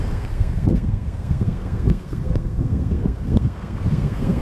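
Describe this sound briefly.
A city bus and road traffic going by, with wind buffeting the handheld microphone and occasional knocks from handling.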